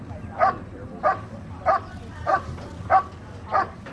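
German Shepherd barking steadily at a helper standing in a protection blind, about one and a half sharp barks a second in an even rhythm: the hold-and-bark at the blind.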